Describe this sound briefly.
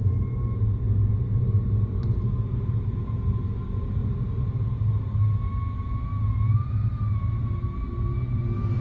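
Steady low rumble.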